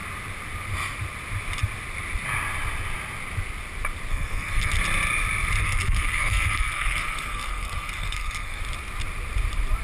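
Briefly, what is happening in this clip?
Wind on the microphone and tyre rumble from a bike-mounted camera while cycling, with small knocks and rattles from the frame.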